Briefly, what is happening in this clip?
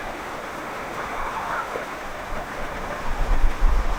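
Water of a small mountain spring trickling and splashing as a man rinses himself off in it.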